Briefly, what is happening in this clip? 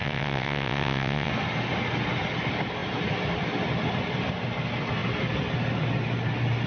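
New Holland Clayson 1545 combine harvester running while it cuts ripe rice, its engine giving a loud, steady low hum.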